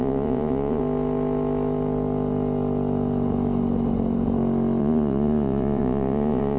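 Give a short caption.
Honda VFR800 Interceptor's V4 engine through a Two Brothers Racing exhaust, heard from the rear of the bike, running on steady throttle with its pitch gently rising and falling.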